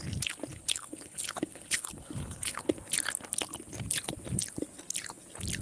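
Close-miked wet eating sounds from a person eating soft rice noodles with their fingers: a quick run of lip smacks and squishy chewing, several short smacks a second.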